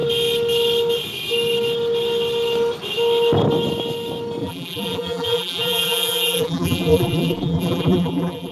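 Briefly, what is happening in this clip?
Car horns honking.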